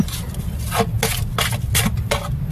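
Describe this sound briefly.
Oracle cards being drawn off a deck and laid down one by one on an artificial-grass mat: a scatter of soft taps and flicks of card stock over a faint low hum.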